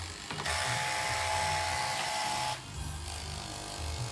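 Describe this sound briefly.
Electric straight-knife cloth-cutting machine running, its vertical blade reciprocating through a stack of fabric layers. It gives a steady motor whine with a bright hiss, which changes character a few times as the cut goes on.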